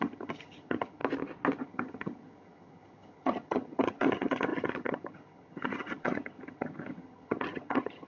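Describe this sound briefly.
Plastic Littlest Pet Shop toy figures tapped on a wooden tabletop in quick runs of knocks, hopped along as if walking, with short pauses between the runs.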